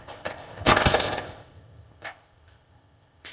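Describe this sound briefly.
Metal hand tools and car parts clinking and knocking in a workshop: a handful of separate sharp strikes.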